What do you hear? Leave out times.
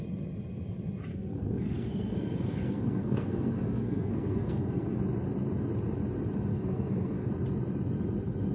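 Gas-fired melting furnace burner running with a steady, low rumble while it melts scrap e-waste copper in the crucible.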